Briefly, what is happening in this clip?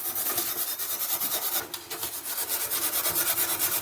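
Paper towel rubbing and wiping rusty antique hair-straightening tongs on a metal tray, in several short bursts.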